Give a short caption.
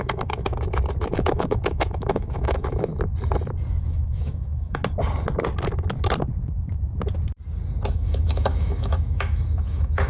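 Socket wrench on an extension being worked on a spark plug in its well.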